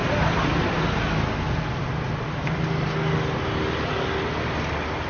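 Steady street traffic noise, with a low engine hum running through it.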